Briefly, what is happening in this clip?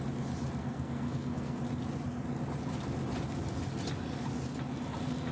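Truck engine running steadily at cruising speed, heard from inside the cab as a constant low hum, with tyres hissing on the wet road.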